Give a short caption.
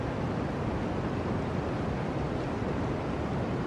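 Blizzard wind blowing through a forest: an even, unbroken rushing noise with no single gust standing out.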